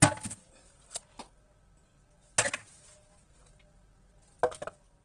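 A few sharp knocks and clatters as a small food chopper's metal bowl, lid and blade are handled, the loudest about a quarter second in and another at about two and a half seconds.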